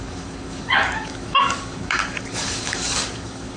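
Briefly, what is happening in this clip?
Capuchin monkey mouthing and biting a red plastic toy.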